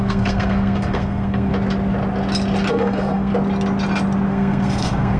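Rotator tow truck's hydraulics running with a steady hum as the hook-up gear is worked, with scattered metal clicks and scraping.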